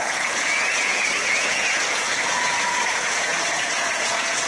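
Crowd applause: many people clapping, steady and loud throughout.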